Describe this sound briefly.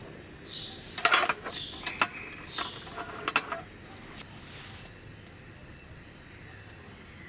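Cooking utensils clinking and scraping against a pan.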